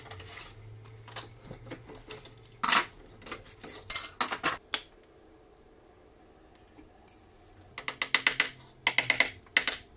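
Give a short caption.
Small wooden hand plane taking shavings from a beech board, each stroke a short rasping swish.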